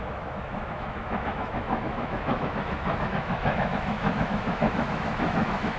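S15 class 4-6-0 steam locomotive No. 506 hauling a train past at a distance: a continuous rumble of the moving train that grows a little louder about a second in.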